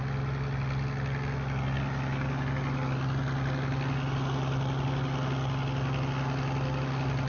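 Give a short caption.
Fordson Super Major tractor's six-cylinder diesel engine running steadily under load while pulling a three-furrow plough through the soil.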